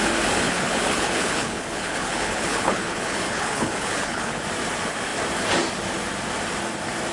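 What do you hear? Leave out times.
Land Rover Discovery driving slowly through the enclosed metal wagons of a car-carrying shuttle train: steady engine and tyre noise, with a few short clunks scattered through.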